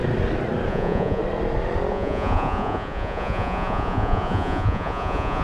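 CFMoto NK400 motorcycle engine accelerating in traffic. The note rises, dips at a gear change about two and a half seconds in, then climbs again, over a steady low wind rumble on the microphone.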